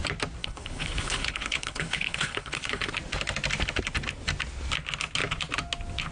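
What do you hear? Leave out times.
Typing on a mechanical keyboard with brown (tactile) switches: quick runs of keystroke clicks with a few short pauses.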